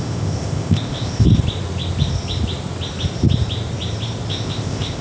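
A bird chirping rapidly and repeatedly, short falling notes about four a second, with two dull low thumps.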